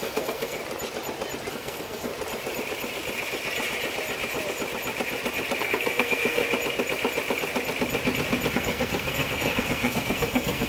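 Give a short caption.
Portable steam engine running steadily, with fast, even exhaust beats and a hiss of steam.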